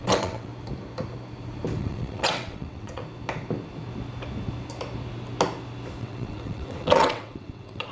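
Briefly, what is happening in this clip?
Small flat metal spanner clicking and scraping against a nut and washer as the nut is tightened on the hub of a hollow plastic stand base: irregular sharp clicks.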